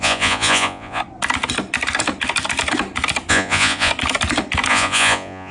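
Anne Pro 2 60% mechanical keyboard with clicky Gateron Blue switches being typed on fast: a dense run of crisp key clicks, with a brief lull about half a second in, stopping shortly before the end.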